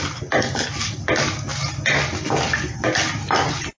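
Wooden spatula stirring and scraping a kadai of chana dal, dried red chillies and mustard seeds frying in oil, in about seven separate strokes.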